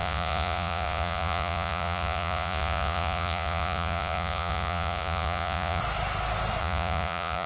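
Miele canister vacuum cleaner running steadily, drawing air through its open hose end with no attachment fitted.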